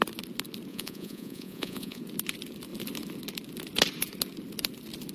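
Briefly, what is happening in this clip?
Fine watercolour brush dabbing and stroking on paper, heard as many small scratchy clicks.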